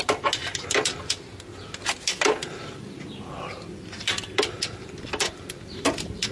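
Ratchet wrench clicking in short, uneven runs as it turns a cover bolt on the engine.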